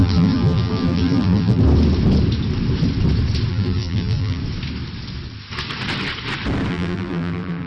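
Thunder rumbling under steady rain. The rumble is loudest at first and slowly fades away.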